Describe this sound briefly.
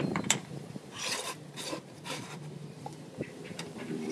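Pneumatic nail gun firing nails into pine boards.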